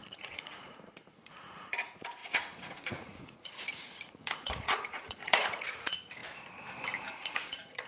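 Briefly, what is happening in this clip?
Steel lifting chains of a chain hoist clinking and rattling as they are handled and hooked onto an outboard powerhead's lifting harness, with irregular sharp metal clinks and a few louder clanks.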